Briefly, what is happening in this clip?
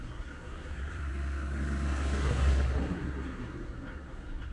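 A car passing by on a nearby road.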